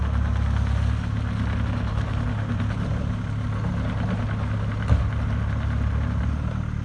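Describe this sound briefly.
Caterpillar 303C mini excavator's diesel engine running steadily while the boom, arm and bucket are worked on the hydraulics, its tone shifting now and then with the load.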